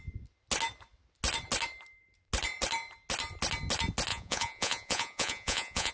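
Ruger 10/22 semi-automatic .22 rifle fired in rapid strings of sharp cracks, about three to four a second, with a few short pauses. Some shots are followed by a brief metallic ring.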